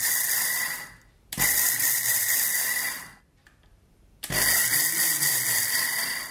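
Electric mixer grinder run in three short pulses at its lowest speed, each about two seconds long with a steady whine, then switched off and winding down. It is grinding soaked whole wheat to rub the husks off the grains.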